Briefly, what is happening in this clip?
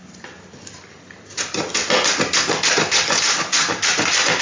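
A carrot being grated on a plastic hand grater with metal blades.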